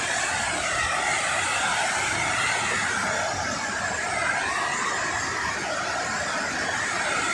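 Steady rushing of a multi-tiered waterfall pouring into its plunge pool.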